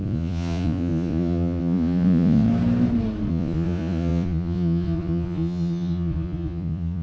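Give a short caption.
Peugeot 405 Mi16's 16-valve four-cylinder engine heard from inside the cabin while driving.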